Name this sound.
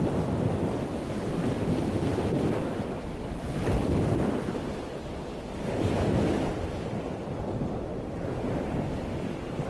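sea waves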